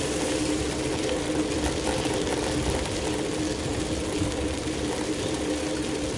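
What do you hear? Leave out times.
Steady hum of a bicycle rolling along an asphalt road, holding one low tone.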